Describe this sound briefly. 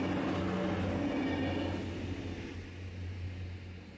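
A red two-car diesel multiple unit passing over a level crossing.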